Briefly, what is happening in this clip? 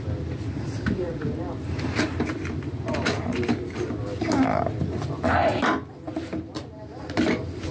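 Jars and packages being handled and set down on a shelf, with a few light knocks and some rustling, over a steady murmur of voices in the background.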